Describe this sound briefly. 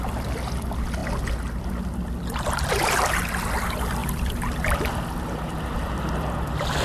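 Water ambience.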